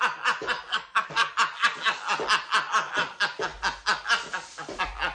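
A woman laughing hard: an unbroken run of quick snickering laughs, about five a second.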